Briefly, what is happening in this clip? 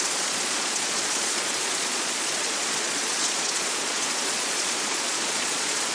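River water rushing over stones: a steady, even rush of flowing water.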